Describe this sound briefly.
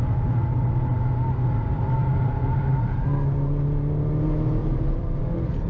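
Mini Cooper's engine heard from inside the cabin under hard acceleration, the revs climbing and falling back at each gear change several times over, with a steady rumble of road and wind noise underneath.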